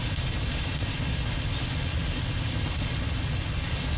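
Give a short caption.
Member's Mark four-burner gas griddle running with its burners lit under the steel top. A steady low rumble carries scattered faint crackles and clicks.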